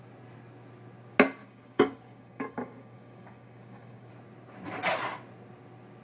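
Frying pan and spatula clanking as they are put away after plating: two sharp knocks about half a second apart, two lighter ones just after, then a short scraping clatter about four and a half seconds in.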